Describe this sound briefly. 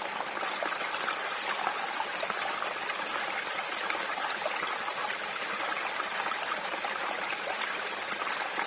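Small spring creek running steadily, water trickling over rocks in a shallow cascade.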